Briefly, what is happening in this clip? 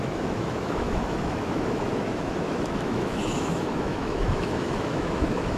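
Small mountain feeder creek running, a steady rush of flowing water.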